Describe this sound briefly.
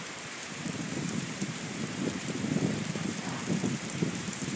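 Heavy rain pouring onto a wet street, a steady hiss.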